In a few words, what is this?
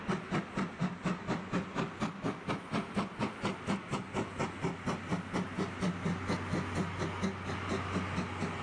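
steam locomotive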